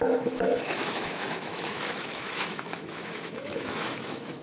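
Clear plastic wrapping bag crinkling and rustling as a figurine is pulled out of it by hand, with two sharp clicks in the first second.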